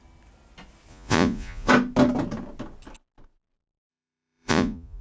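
Plastic sand toys knocking as they are set down: a few sharp hollow knocks a little over a second in, then two more near the end, with a dead-silent gap between.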